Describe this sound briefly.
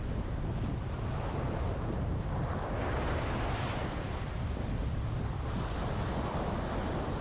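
Sea waves breaking and washing up a sandy beach.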